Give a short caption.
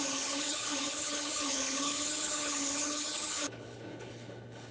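Die grinder with a carbide burr grinding off a bolt head that has been drilled to weaken it: a high whine whose pitch wavers under load.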